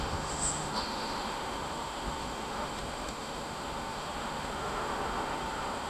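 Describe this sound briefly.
Outdoor field ambience: a steady background hiss with low wind rumble on the microphone, and small birds chirping.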